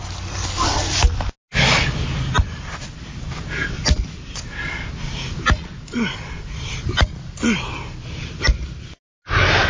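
A sledgehammer striking the top of a wooden stake: seven sharp wooden knocks, about one every one and a half seconds.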